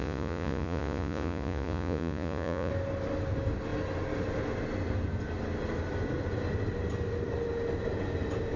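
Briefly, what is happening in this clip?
Nishitetsu 5000 series electric train running steadily: a continuous rumble of wheels on rail with clickety-clack from the rail joints.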